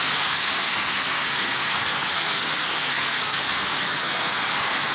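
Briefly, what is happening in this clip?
Heavy rain pouring down in a windy storm: a loud, steady hiss of rain with irregular gusts of wind underneath.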